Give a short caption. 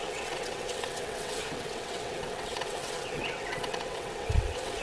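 Outdoor ambience: birds chirping now and then over a steady low hum.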